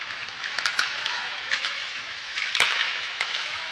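Ice hockey on the rink: skate blades scraping the ice, with sharp clacks of sticks on the ice and the puck several times. The loudest clack comes about two-thirds of the way through.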